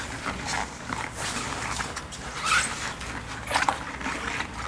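Dry sponge cloth in a rubber-gloved hand wiping around the inside of a plastic water-dispenser reservoir: faint rubbing and scrubbing strokes, a few of them briefly louder.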